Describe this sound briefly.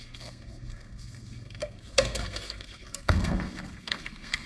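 Scattered light clicks and knocks of plastic parts being handled as a fuel pump is worked out of its plastic reservoir bucket, over a faint steady low hum.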